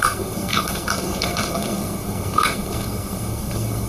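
Scattered keystrokes on a computer keyboard, about seven separate clicks. The loudest comes just after the start and another loud one comes past halfway.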